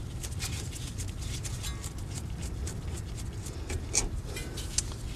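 Light metallic clicks and taps of a loose front brake caliper being handled and shifted on its bracket, with two sharper clicks about three and a half and four and a half seconds in.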